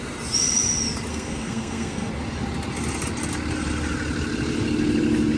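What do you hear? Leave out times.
Diesel train moving through a station.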